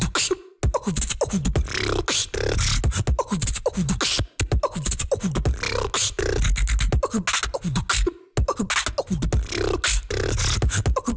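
Beatboxing into a handheld microphone: a fast, dense, all-by-mouth drum pattern of deep bass kicks, snares and clicks. It drops out for a split second three times, about half a second in, about four seconds in and about eight seconds in.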